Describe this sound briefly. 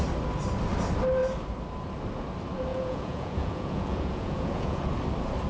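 Tatra T3 tram running along the track.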